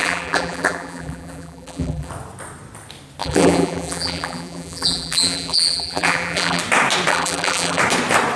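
Table tennis ball being hit back and forth in a rally, a sharp ping off the bats and table about three times a second. The ball strikes die away after about a second and a half. A loud thump comes near the middle, followed by a few short high squeaks. The regular pinging starts again for the last few seconds.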